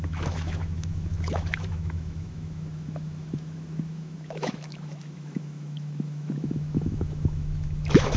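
A hooked fish splashing at the surface beside a kayak a few times, over a steady low hum.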